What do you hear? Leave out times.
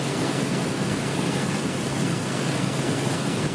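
Helicopter in flight heard from inside the cabin.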